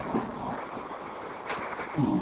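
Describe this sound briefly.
Indistinct, muffled voices in the background.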